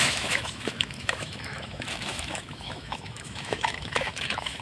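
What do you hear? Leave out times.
Puppies eating from bowls: wet chewing and lapping made of many small clicks.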